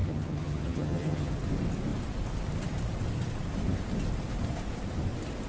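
Steady heavy rain with a low rolling rumble of thunder.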